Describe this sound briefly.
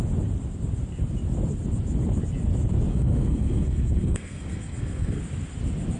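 Wind buffeting the microphone.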